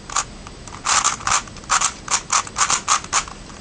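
Plastic 3x3 puzzle cube turned by hand, its layers clicking as they turn: one click, then a quick run of about a dozen clicks about a second in that lasts a couple of seconds.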